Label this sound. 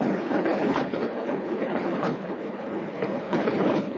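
fireworks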